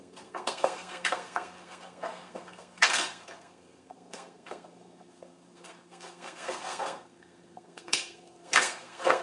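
Construction paper being handled and laid over a cardboard box: irregular rustling and crackling with sharp taps and clicks, the loudest about two and a half seconds in and a cluster near the end. In between, quieter scratching as a pen traces along the paper.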